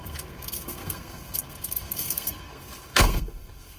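Rustling and small clinks while climbing into a semi-truck cab, then the cab door shuts with one loud bang about three seconds in.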